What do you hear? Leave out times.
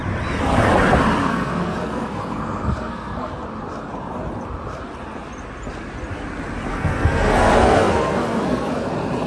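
Cars passing close by on a narrow road, their tyre and engine noise swelling and fading away.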